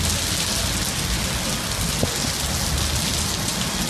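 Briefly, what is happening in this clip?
Heavy rain pouring down in a steady hiss.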